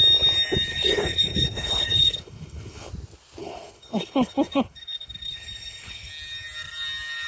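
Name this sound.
metal detector pinpointer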